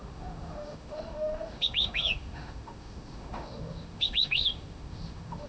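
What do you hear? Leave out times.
Red-whiskered bulbul calling.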